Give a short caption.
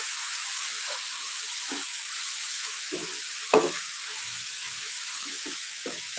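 Tomato masala with green chillies and ground spices sizzling in a frying pan while a wooden spatula stirs it, with irregular scrapes and knocks of the spatula against the pan.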